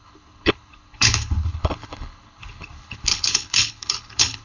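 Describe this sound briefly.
Small metal parts clicking and clinking as a two-stroke moped engine is reassembled by hand: steel pieces knock against the aluminium crankcase half while a shaft and its coil spring are fitted.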